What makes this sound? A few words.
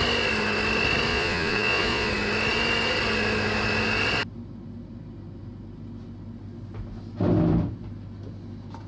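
hand mixer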